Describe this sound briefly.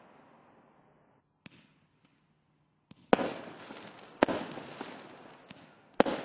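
Multi-shot consumer fireworks battery (cake) firing.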